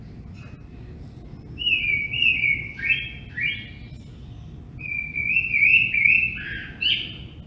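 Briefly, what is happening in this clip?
Bird calls.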